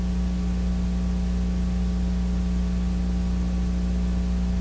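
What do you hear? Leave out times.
Steady low electrical hum with faint hiss from a blank stretch of old videotape, with no programme sound.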